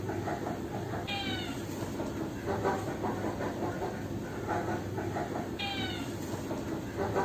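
Orange tabby kitten meowing repeatedly: several short calls, with two higher, falling meows about four and a half seconds apart.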